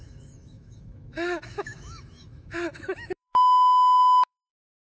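A voice with rising-and-falling pitch for about three seconds, then a brief gap and a loud, steady beep lasting about a second: the test tone that goes with TV colour bars. It cuts off suddenly into dead silence.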